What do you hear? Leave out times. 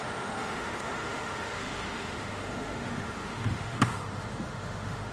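Ford Ranger 3.0 L Duratorq TDCi four-cylinder turbo diesel idling.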